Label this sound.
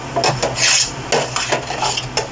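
spoon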